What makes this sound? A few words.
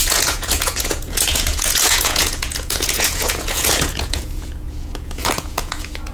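card pack wrapper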